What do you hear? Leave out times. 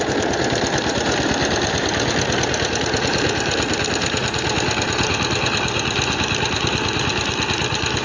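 Single-cylinder diesel engine of a two-wheel walking tractor (power tiller) running steadily with a rapid, even chugging as it pulls cage wheels and a rotary tiller through a flooded rice paddy.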